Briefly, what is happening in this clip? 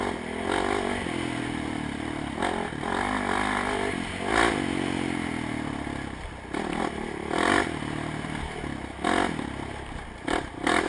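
ATV engine revving up and down as it is ridden along a bumpy dirt trail, with rattles and sharp knocks from the machine going over the bumps.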